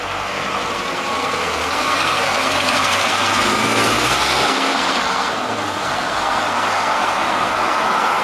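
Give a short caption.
City bus engine heard from inside the bus.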